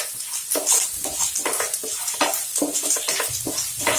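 Wooden spatula stirring and scraping through a dry tempering of seeds, lentils and cashews in a non-stick frying pan: irregular light scrapes and taps, several a second.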